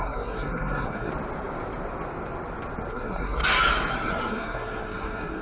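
Irisbus Citelis CNG city bus heard from the cab, its engine and road noise running steadily, with one short, loud hiss of air about three and a half seconds in, typical of the air brakes venting.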